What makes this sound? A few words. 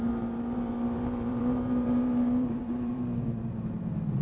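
car engine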